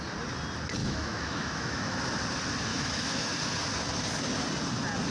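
A passing road vehicle: a steady rushing noise that swells to its loudest about three and a half seconds in and then eases off. There is one sharp click about a second in.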